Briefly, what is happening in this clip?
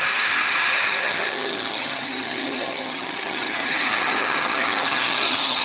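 Dassault Falcon 900 business jet's three tail-mounted turbofan engines running at taxi power: a steady jet whine and rushing hiss that rises and falls gently in level.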